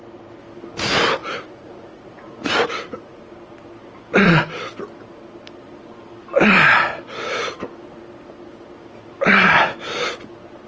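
A man's forceful breaths as he pushes through reps of EZ-bar skull crushers, five strong exhales about two to three seconds apart, the last three with a low grunt in them. Most are followed by a shorter, fainter breath.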